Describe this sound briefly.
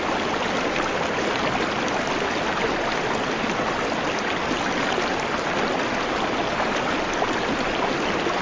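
River water rushing steadily, an even unbroken flow noise.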